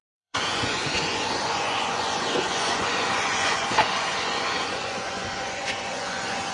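Vacuum cleaner with a brush nozzle running steadily as it is worked over a surface, with a few faint clicks. It comes in abruptly under half a second in.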